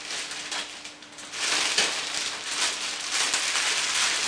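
Orange plastic biohazard bag rustling and crinkling as gloved hands gather and twist its neck loosely closed, in uneven stretches with short pauses.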